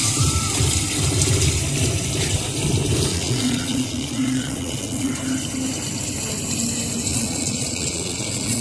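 Steady rush of running water, an even hiss with no breaks.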